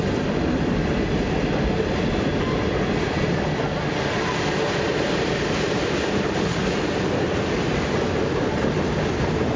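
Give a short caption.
Freight train rolling past, its cars' wheels clattering steadily over the rail joints in a continuous loud rumble.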